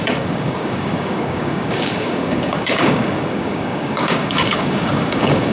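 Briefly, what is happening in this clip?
Irregular small clicks and clinks of hands handling jewelry and small objects, picked up and set down.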